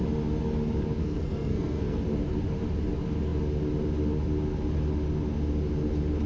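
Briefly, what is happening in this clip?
Twin Pratt & Whitney PT6A turboprop engines of a Beechcraft King Air A100 running at low power, heard inside the cockpit as a steady drone with a pitched hum.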